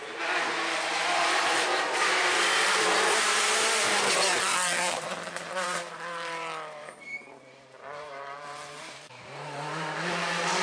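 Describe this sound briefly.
Rally car engines revving hard through the gears, rising in pitch and dropping at each gear change.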